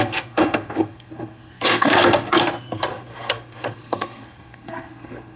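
Metal clanks and rattles from an opened steel safe's door and fittings being handled: two sharp knocks soon after the start, a louder clattering burst about one and a half to two and a half seconds in, then a few lighter knocks.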